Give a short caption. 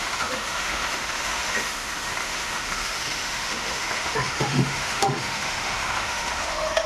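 Leafy greens sizzling in hot oil in a dark wok, stirred and scraped with a steel ladle that clicks and knocks against the pan.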